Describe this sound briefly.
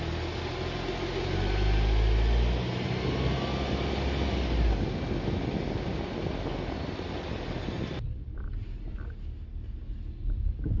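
Honda Accord VIII's 2.4-litre K24Z3 four-cylinder, heard at its homemade cold-air intake behind the front bumper (flexible chimney-duct pipe, OEM air filter, intake resonator removed). It idles steadily.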